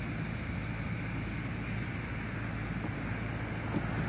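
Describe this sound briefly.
Wind buffeting the microphone.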